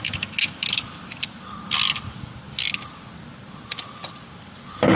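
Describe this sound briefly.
A hand ratchet with a 10 mm socket clicking rapidly as a small bolt is wound in and tightened: the retaining bolt of a crankshaft position sensor on a Citroen 2.2 HDi diesel. The clicking thins out to occasional single clicks.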